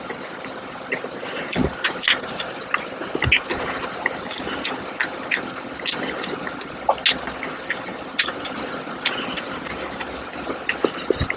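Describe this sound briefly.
Close-miked chewing of a soft glazed donut: many sharp mouth clicks and smacks at irregular intervals.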